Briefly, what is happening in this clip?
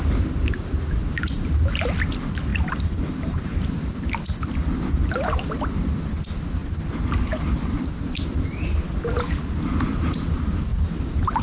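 Crickets and other insects trilling steadily.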